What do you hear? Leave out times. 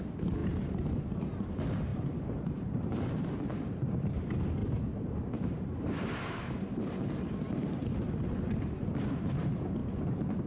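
Fireworks display: a continuous barrage of booms and crackles.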